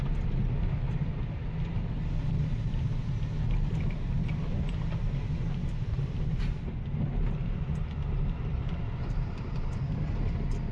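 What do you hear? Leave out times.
Goods truck driving, its engine and the road making a steady low rumble, with scattered light clicks and rattles.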